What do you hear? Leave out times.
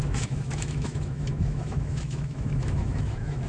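Steady low rumble of engine and road noise heard inside the cabin of a Dodge SUV on the move.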